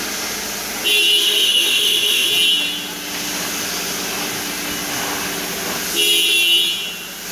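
Toyota Fortuner rolling slowly with its engine running, with no knocking from the front. Two held high tones sound over it: one from about a second in lasting nearly two seconds, a shorter one around six seconds in.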